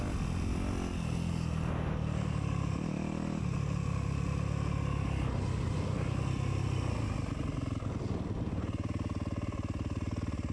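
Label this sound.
dirt bike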